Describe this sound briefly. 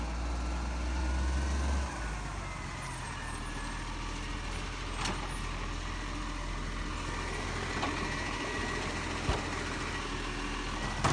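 Iveco side-loader garbage truck's engine running close by as the truck pulls up.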